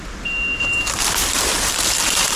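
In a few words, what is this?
undergrowth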